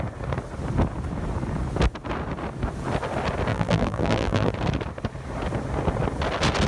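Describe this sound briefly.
Wind buffeting the phone's microphone in gusts as a Boston Whaler Montauk 19 centre-console runs across open water, with water rushing along the hull and a low outboard motor hum underneath at times.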